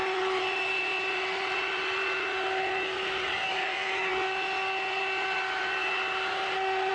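Hot air brush (one-step hair dryer and styler) running steadily, its fan blowing with an even rush of air and a steady whine.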